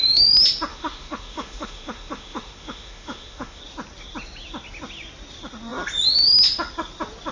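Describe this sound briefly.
Silver pheasant calling.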